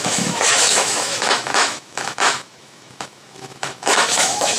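Paper and card rustling and crinkling as pages are handled, with two sharp clicks about two seconds in, a short quiet gap, then more rustling.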